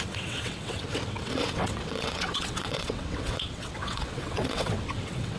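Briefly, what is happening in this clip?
Close-up crunching and chewing of crispy jar-roasted pork belly skin.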